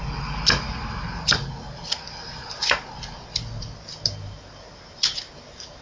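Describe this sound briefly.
A deck of playing cards being handled: soft rustling and about seven sharp, separate clicks and snaps of the cards.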